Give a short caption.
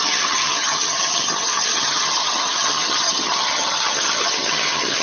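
Langmuir Crossfire CNC plasma table's torch cutting 18-gauge sheet metal: a loud, steady hiss of the plasma arc and its air.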